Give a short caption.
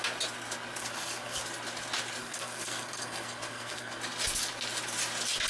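Irregular crinkling, rustling and sharp clicks of paper packaging, a cardboard box and thin wood veneer sheets being handled and unpacked, over a low steady hum.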